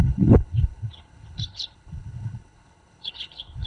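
Small birds chirping in short, scattered calls, over an uneven low rumble. A single sharp click comes about half a second in.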